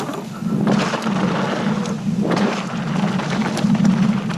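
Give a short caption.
Mountain bike ridden fast down a dirt and gravel trail: steady wind rumble on the microphone over the crunch and hiss of knobby tyres rolling on dirt and loose gravel, with several sharp clatters from the bike jolting over bumps.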